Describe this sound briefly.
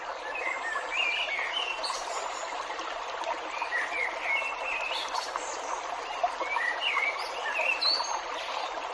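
Small songbirds chirping and twittering in repeated short phrases over a steady outdoor background hiss.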